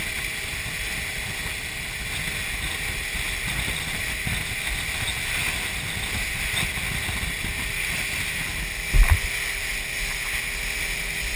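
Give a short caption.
Small motorboat running at speed: a steady engine drone mixed with wind and water rush.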